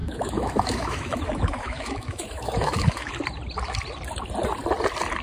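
Kayak paddle strokes in calm river water: the blades dipping and pulling, with drips and small irregular splashes and trickles. A single sharp click near the very end.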